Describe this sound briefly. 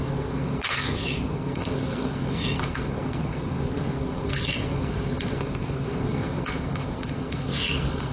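Scattered light clicks and taps of a screwdriver and plastic handset parts being handled while a Trimline telephone handset is put back together.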